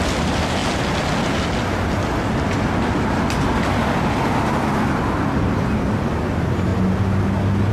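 Outdoor street traffic noise with wind on the microphone: a steady rush that swells around the middle as a vehicle passes, with a low engine hum coming in near the end.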